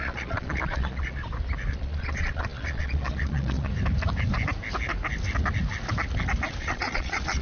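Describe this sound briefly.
A group of ducks quacking, with many short calls overlapping in rapid succession, over a low background rumble.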